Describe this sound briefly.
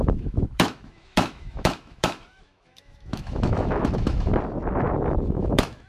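Pistol shots fired in quick strings during a USPSA Production-division stage.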